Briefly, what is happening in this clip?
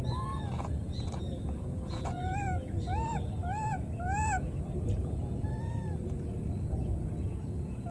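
Baby macaques giving short, high, rising-and-falling coo calls: about nine calls, some single.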